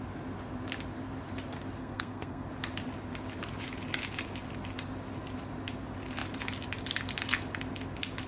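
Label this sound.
plastic bag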